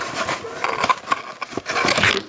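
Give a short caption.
Handling noise close to the microphone.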